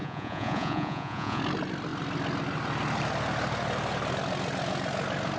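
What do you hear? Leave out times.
Lifted pickup truck driving through deep floodwater: its engine runs with a steady low drone under the rush and splash of water pushed up along the truck's side.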